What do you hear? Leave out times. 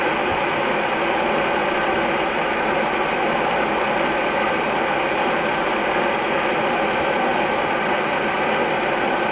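Steady, even running noise of a passenger train in motion, holding level throughout.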